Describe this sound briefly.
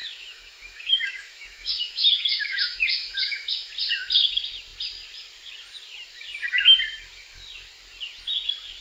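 Several songbirds chirping and singing, with quick trills of evenly spaced notes now and then.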